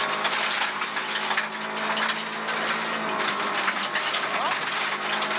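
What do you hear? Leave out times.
Rally car engine heard from inside the cabin, running hard on a gravel stage, its pitch stepping up and down with gear changes and throttle. Gravel hisses and stones click against the underbody throughout.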